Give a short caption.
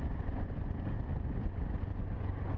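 BMW 650 GS single-cylinder engine running under load while riding on gravel.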